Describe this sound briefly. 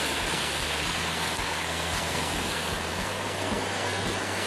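Sea waves breaking and washing up a sandy beach: a continuous rushing surf noise.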